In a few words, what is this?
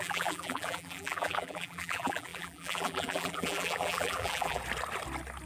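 water splashing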